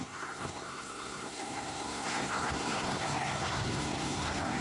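CNC plasma table's torch cutting steel plate: a loud, steady hiss of the plasma arc and compressed air that builds over the first two seconds and then holds.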